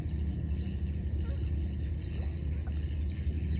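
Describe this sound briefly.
Outdoor ambience: high-pitched chirping and buzzing over a steady low rumble.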